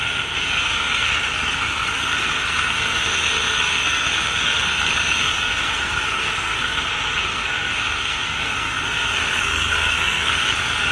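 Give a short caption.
Paramotor engine and propeller running steadily in flight, with wind noise over the microphone.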